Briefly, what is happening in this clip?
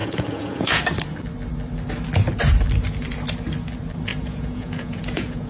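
Irregular small clicks and taps of fingers and tools on a smartphone's parts and case during repair on a workbench.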